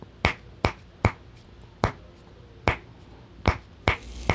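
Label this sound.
finger snap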